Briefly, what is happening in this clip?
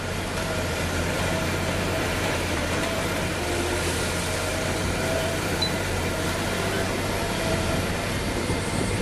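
Liebherr 954 long-front demolition excavator working: its diesel engine runs steadily under a constant whine, with repeated clanks and crashes of concrete rubble.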